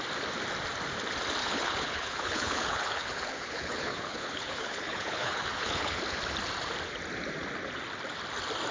Recording of waves at the beach. This has been done simultaneously on two pairs of microphones: MKH 8020 and DPA 4560.
This one is recorded with a pair of Sennheiser MKH 8020, 17cm AB, on Sound Devices MixPre-6 II.
województwo pomorskie, Polska, 30 September 2021